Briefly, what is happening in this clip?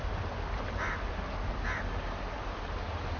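River water rushing steadily.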